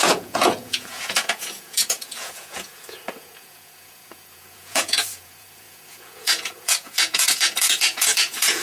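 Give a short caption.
Handling noise as black pipe and fittings are worked on a geothermal heat pump.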